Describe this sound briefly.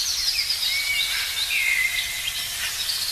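Several small birds chirping and trilling, many overlapping short calls, as a background ambience track.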